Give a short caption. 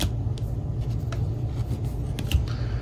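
A stack of 2022 Donruss UFC trading cards being flipped through by hand, the cards sliding and snapping lightly against each other.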